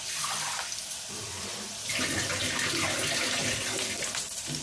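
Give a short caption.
Onions and curry leaves frying in an iron kadhai, a steady sizzle.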